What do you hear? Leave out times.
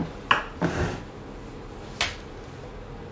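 Handling noise.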